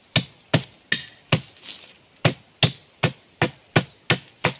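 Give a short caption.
Machete blade striking wooden sticks on the ground.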